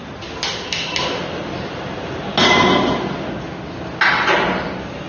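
Metal kitchenware clinking and clanking: three light clinks about half a second in, then two louder ringing metallic clangs, the first and loudest near the middle and the second about a second and a half later.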